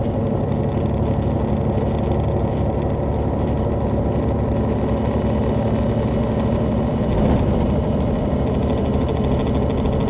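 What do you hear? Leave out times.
Semi truck's engine and road noise heard inside the cab at highway speed: a steady drone.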